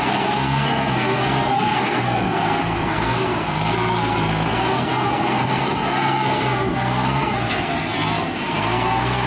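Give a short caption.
Diesel engines of a ten-wheel dump truck stuck in mud and a farm tractor pushing behind it, running under load and revving so the pitch rises and falls repeatedly.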